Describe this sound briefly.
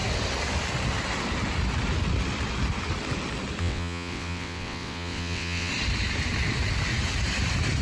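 Steady rain hissing on wet pavement and road, with uneven wind rumble on the microphone.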